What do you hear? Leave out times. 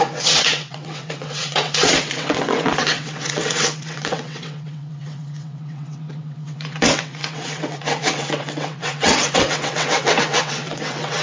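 A blunt kitchen knife scraping and sawing at the glued edge of a cardboard box, with cardboard rustling and several sharp knocks. A steady low hum runs underneath.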